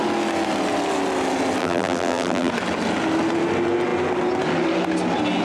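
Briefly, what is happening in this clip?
Several demo cars' engines running and revving together on the track, their pitches rising and falling as the cars accelerate and lift off.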